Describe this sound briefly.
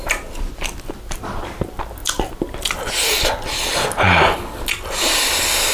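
Close-miked chewing and mouth sounds of a man eating rice and chicken by hand, with many short clicks of the mouth.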